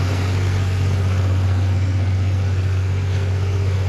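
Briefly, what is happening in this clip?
Tractor engine running steadily under load while pulling a forage harvester that chops standing corn for silage.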